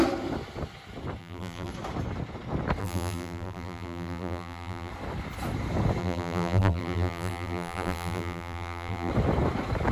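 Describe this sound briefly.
Mack MR front-loader garbage truck with a Labrie Optimizer body running, its engine rumble overlaid by repeated metallic clanks and knocks scattered through.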